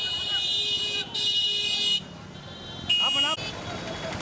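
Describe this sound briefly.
High-pitched motorcycle horns honking.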